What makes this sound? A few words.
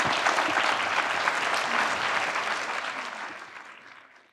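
applause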